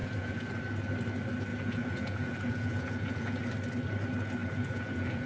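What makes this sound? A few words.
pouring water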